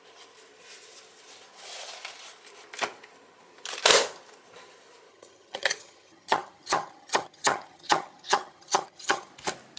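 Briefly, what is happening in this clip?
Chef's knife slicing red chillies on a cutting board.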